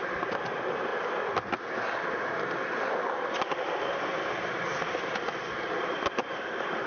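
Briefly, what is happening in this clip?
Skateboard wheels rolling steadily over rough asphalt and concrete, with sharp clacks of boards hitting the ground scattered throughout as the skaters pop tricks and land them.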